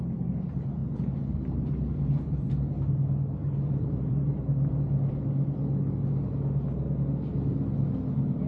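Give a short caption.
Steady low hum of a vehicle or motor, holding several tones that shift in pitch now and then, with scattered light ticks over it.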